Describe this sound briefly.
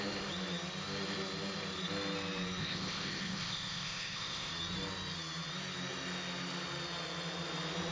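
Multirotor drone's brushless electric motors and propellers buzzing in flight, heard from a camera on the frame; the pitch of the buzz keeps rising and falling with the throttle, over a steady high-pitched whine.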